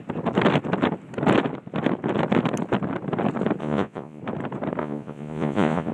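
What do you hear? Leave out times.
Gusty wind buffeting the microphone, a rushing noise that swells and drops with each gust.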